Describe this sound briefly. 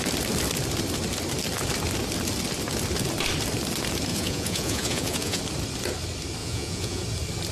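Wood fire crackling: irregular sharp pops and snaps over a steady hiss.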